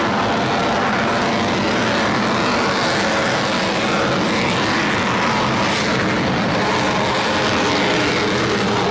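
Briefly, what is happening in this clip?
Jet engines of a twin-engine Sukhoi fighter making loud, continuous noise as it manoeuvres overhead, the tone slowly wavering up and down.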